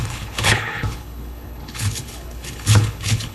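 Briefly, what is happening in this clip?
Knife cutting cabbage on a wooden cutting board: sharp knocks of the blade on the board in irregular clusters, with short pauses between them.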